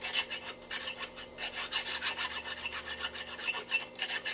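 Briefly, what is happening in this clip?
A hand file rasps against the freshly welded steel of a motorcycle's passenger footpeg mount, levelling the built-up weld. The scraping is continuous.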